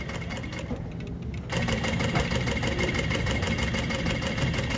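Juki industrial sewing machine stitching at speed, a fast, even mechanical chatter that gets louder about one and a half seconds in.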